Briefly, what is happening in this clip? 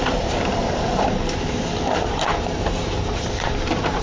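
HP LaserJet M203dn laser printer running a test print and feeding pages out, a steady low running sound with a few sharp clicks as the paper moves. It runs without the loud noise it made before, the broken old toner cartridge having been replaced with a new one.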